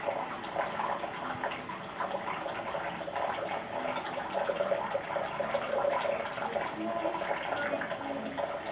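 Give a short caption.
Steady rush of running water, like a tap left running, with a fine crackle in it.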